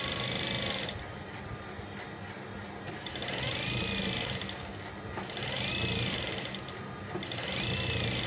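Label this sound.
sewing machine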